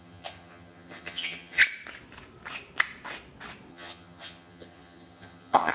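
Battery holder pushed into a metal flashlight tube and the tail cap screwed on: a run of small metallic clicks and scrapes. Near the end comes a louder knock as the flashlight is set down on a wooden table.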